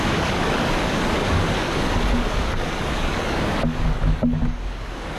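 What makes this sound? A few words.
stream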